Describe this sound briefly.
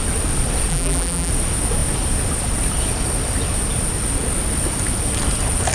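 Insects droning.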